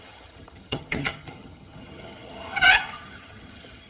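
A wooden cabinet door being opened: the latch and door click and knock about a second in, then the hinge gives a short rising squeak near three seconds, the loudest sound.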